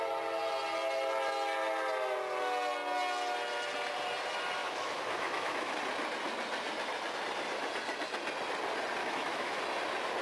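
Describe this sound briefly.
A Nathan K-5LAR24 five-chime air horn on a CSX freight locomotive sounds long blasts as the train approaches.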